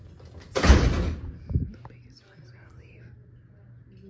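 A door closing about a second in: a loud burst lasting about half a second, then a second, smaller knock.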